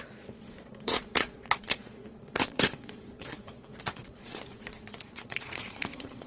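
Clear plastic packaging crinkling and tearing as it is peeled open from a paper-wrapped box, in about six short, sharp crackles during the first three seconds, then fainter rustling as the package is handled.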